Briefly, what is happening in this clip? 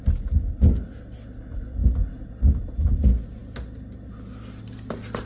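Scattered clicks, rubs and light knocks from a hand moving along a countertop edge and cabinet front, mixed with handling noise from the phone.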